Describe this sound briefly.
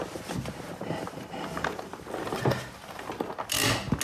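Lug nuts on a steel wheel being broken loose with a socket and breaker bar: sharp metallic cracks as nuts give way, with clinks of the socket going onto the nuts.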